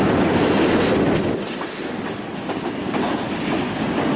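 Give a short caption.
A train rolling past, its cars' wheels clattering steadily over the rail joints.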